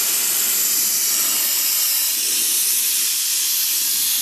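Siphoning tool hissing steadily as it sucks power steering fluid out of the reservoir through a thin tube.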